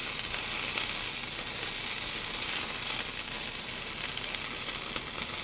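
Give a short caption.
A small ground-meat burger patty sizzling as it fries in a skillet.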